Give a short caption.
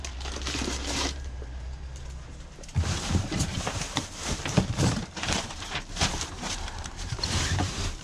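Hands rummaging through dumpster trash: plastic wrap, paper and cardboard rustling, crinkling and clattering as they are pushed aside and lifted.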